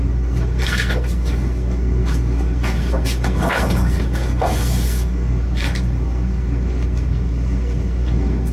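Scattered soft knocks and clicks as a cake turntable is turned by hand, the loudest about three and a half seconds in, with a brief hiss just after; a steady low hum runs underneath.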